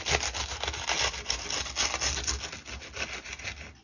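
Serrated knife sawing back and forth through a crisp grilled sandwich on a bamboo cutting board: a quick run of scratchy strokes as the blade cuts the toasted crust.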